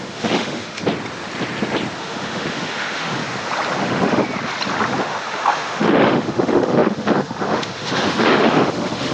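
Wind buffeting the microphone in irregular gusts, strongest about six seconds in, with small waves washing in the shallows.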